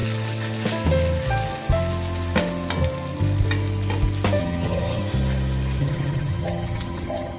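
Vegetable oil sizzling in a frying pan as grated pumpkin and potato fritter batter fries. A metal spoon clicks and scrapes against the pan several times as the batter is spooned in and pressed flat.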